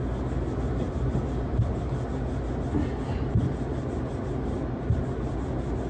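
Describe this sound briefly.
Wooden rolling pin rolling out chapati dough on a wooden board: a soft rubbing with a few light knocks.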